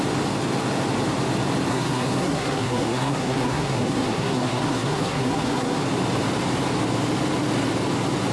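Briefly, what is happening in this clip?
Motorboat running at speed: a steady engine hum under the loud rush of the churning wake water and wind.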